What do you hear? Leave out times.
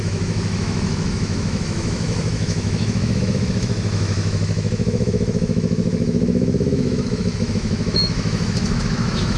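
Busy street traffic heard from a moving bicycle: motorcycle and car engines passing close alongside over a steady low rumble.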